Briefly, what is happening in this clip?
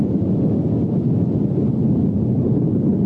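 Steady low rumble of an approaching tsunami wave, a deep, dense noise that holds at an even level.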